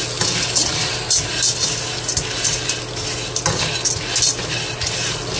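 Small dry pasta and sliced onion frying and sizzling in a large metal pan, stirred with a slotted spatula in repeated scraping, rattling strokes as the pasta toasts for soup.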